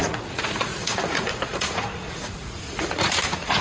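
Plastic packaging of a large bag of flour crinkling and crackling as it is grabbed and handled, in irregular clicks with a denser cluster a little after three seconds in.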